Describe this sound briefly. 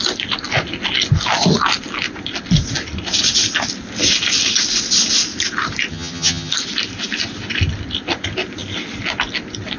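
Close-up eating sounds: a bare hand scrunching and scooping a pile of dry fried strands and rice on a wooden board, crackling in clusters, with crunchy chewing between handfuls.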